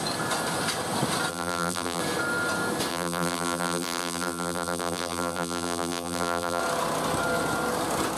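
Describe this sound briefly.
Heavy diesel road-building machinery running over a crushed-stone base: steady engine noise with the crunch and clatter of loose stone.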